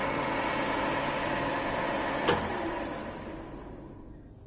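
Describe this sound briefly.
Boxford metal lathe with sharp clicks from its controls, its spindle and chuck spinning up with a rising whine and running at a steady pitch.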